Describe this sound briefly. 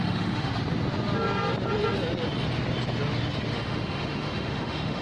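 A motor vehicle's engine runs steadily on the move, with road noise, through city traffic. Short vehicle horn toots sound several times.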